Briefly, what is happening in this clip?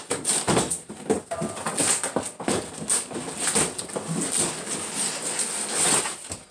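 Cardboard packaging being handled and opened, with plastic wrapping rustling and crinkling in irregular bursts.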